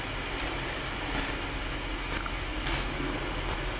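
A few faint computer mouse clicks, spaced about half a second to a second apart, over a low steady hum.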